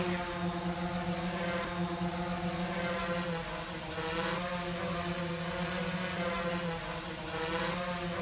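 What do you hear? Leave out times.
Steady hum of a multirotor drone's propeller motors, one constant pitch with small wavers.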